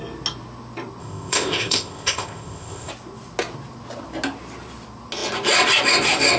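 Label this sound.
metal file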